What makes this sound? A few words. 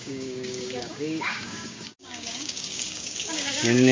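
spring water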